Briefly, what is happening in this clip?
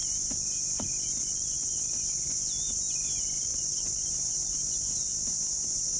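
Steady, high-pitched chorus of insects trilling.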